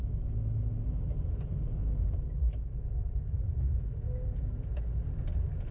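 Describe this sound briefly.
Heavy logging machine's diesel engine running steadily with a deep, even sound.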